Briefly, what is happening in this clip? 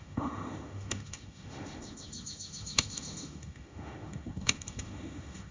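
Hoof trimming shears snipping a goat's long-untrimmed hoof.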